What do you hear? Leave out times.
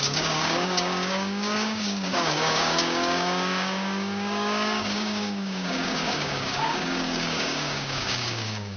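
BMW 318 iS rally car's four-cylinder engine heard from inside the cabin, pulling hard through the gears with the revs climbing and dropping at each gear change.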